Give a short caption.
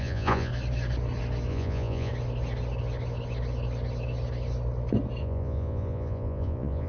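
Wet whetstones being worked: a stone rubbed on the whetstone.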